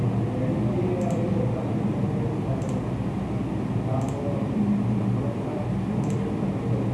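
Four short computer mouse clicks a second or two apart, over a steady low hum of room noise.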